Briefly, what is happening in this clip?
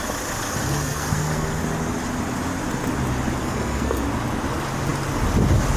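Street traffic noise: a car engine hums low, its pitch shifting a little.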